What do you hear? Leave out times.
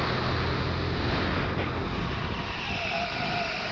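Sodi RX8 rental go-kart's four-stroke engine running hard through a lap, its pitch climbing on the straights and falling as it slows for the corners, with tyres squealing through the turns.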